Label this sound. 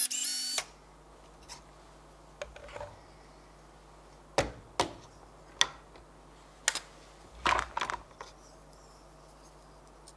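cordless drill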